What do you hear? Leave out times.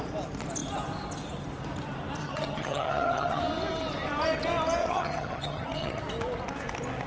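Footballers' voices calling and shouting to each other during play, with the thuds of the ball being kicked and bouncing on a hard court.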